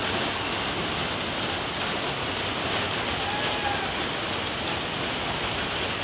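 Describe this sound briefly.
Hail falling hard in a hailstorm: a dense, steady noise of hailstones pelting the ballpark's seats, field and tarp.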